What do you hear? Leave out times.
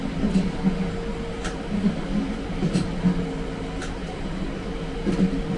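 London Underground Central line 1992 Stock train running between stations, heard from inside the carriage.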